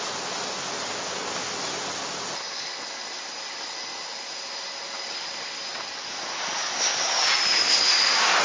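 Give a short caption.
F/A-18 fighter jet engines running on an aircraft carrier flight deck, a steady wide noise.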